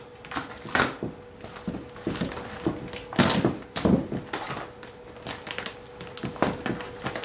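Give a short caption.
Clear plastic shrink-wrap being torn and pulled off a stack of firecracker boxes, crinkling and crackling in irregular bursts as the cardboard boxes are shifted about.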